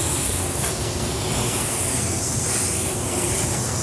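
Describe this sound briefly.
Gravity-feed spray gun hissing as it sprays black water-based paint in passes, the air hiss varying in strength as it goes. Under it runs the steady low hum of the paint booth's fans.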